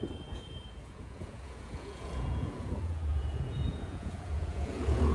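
Road vehicle noise: a low rumble that grows louder, with a few short high-pitched squeals near the start and again around three and a half seconds in.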